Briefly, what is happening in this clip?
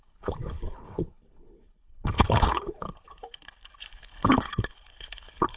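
Underwater water sounds around the camera.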